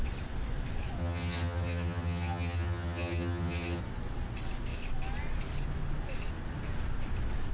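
Aerosol spray can of black paint hissing in short bursts, about two a second with a couple of brief pauses, as it coats a chrome car wheel rim.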